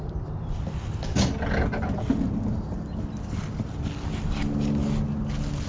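Low, uneven wind noise on the microphone, with a few light handling clicks. About four seconds in, a steady low engine hum comes up and grows toward the end.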